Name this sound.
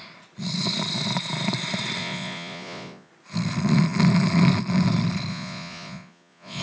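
cat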